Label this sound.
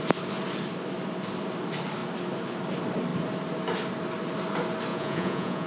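milk jug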